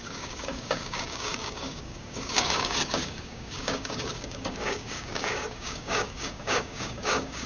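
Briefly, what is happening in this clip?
Rustling, scraping and crinkling of cardboard and paper strips being handled and pushed into a bee smoker's metal fire chamber.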